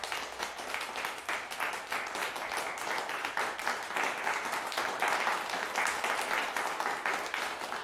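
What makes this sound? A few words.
applause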